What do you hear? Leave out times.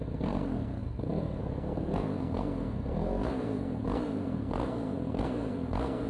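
The GazGas GE 250 GZ2's 250cc four-stroke SOHC four-valve engine, revved in quick repeated throttle blips for a sound check, its pitch rising and falling with each one.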